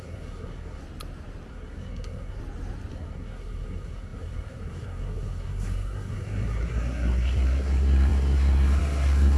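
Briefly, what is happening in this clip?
Road traffic at a city intersection: a low rumble throughout.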